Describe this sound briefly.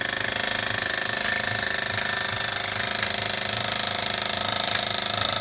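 Mamod live-steam model steam roller running on the spot and driving a Mamod toy workshop through its lineshaft: a steady mechanical whirring of the small steam engine, belts and pulleys, with light clicks scattered through it.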